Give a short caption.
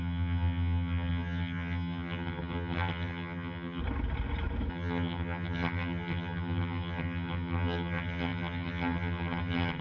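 Off-road race truck's engine, heard through a hood-mounted camera under heavy wind and trail noise. The engine pitch rises and falls several times as the driver accelerates and backs off.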